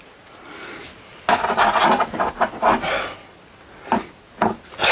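Black electrical tape being pulled off its roll and wrapped around the end of a steel cable: a dense run of crackling and clicking about a second in, then a few short, sharp tugs at tape that will not tear.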